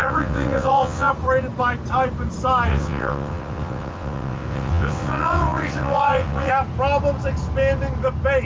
MCAGCC Twenty Nine Palms - Yelling tour MCAGCC Twentynine Palms
Yelling tour on the bus, bouncing across the Mojave sand
CA, USA, 18 April 2012, 09:09